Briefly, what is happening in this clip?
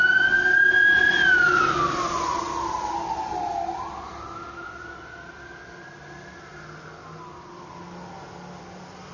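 Fire truck siren wailing.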